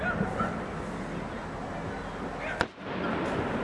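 Fireworks show: one sharp firework bang about three seconds in, over the steady chatter of a large crowd of spectators.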